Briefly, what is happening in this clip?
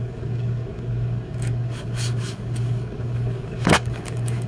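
Paper and cardstock being handled in a cardboard box: soft rustles.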